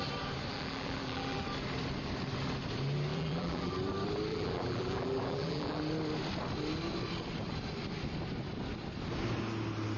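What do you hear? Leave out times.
Ferrari 488 and Lamborghini Huracán engines accelerating hard several times. The pitch climbs through each gear and drops back at each shift.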